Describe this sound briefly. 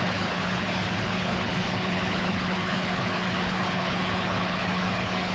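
John Deere 7750 self-propelled forage harvester running steadily while chopping ear corn. A constant engine hum sits over a broad rushing noise.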